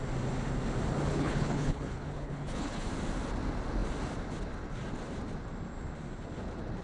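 Steady wind rush and propeller noise on an RC plane's onboard camera in flight, with a low motor hum that stops about two and a half seconds in.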